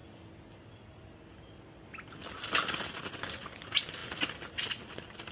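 Bird wings flapping in and against a hanging wire cage, a busy rustling run with one loud beat, starting about two seconds in, mixed with a few short bird chirps. A steady high hiss sits underneath until the flapping begins.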